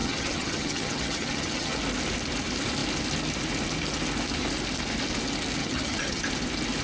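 Chicken breasts sizzling and simmering in a shallow sauce in a large frying pan: a steady sizzle.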